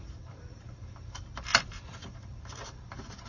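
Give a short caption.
Hands working rubber fuel hoses and metal fittings onto a fuel pump assembly: faint rustling and light clicks.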